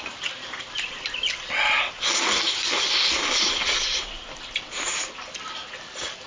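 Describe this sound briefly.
Mukbang eating sounds: people slurping and chewing rice and soupy stew from bowls held to the mouth, with chopsticks clicking against the bowls.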